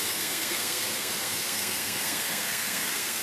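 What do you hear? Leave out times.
Tamanawas Falls, a tall waterfall, heard from right behind its falling curtain of water: a loud, steady rush of water pouring onto the rocks, with no change throughout.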